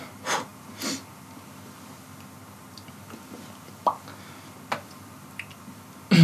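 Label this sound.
human breathing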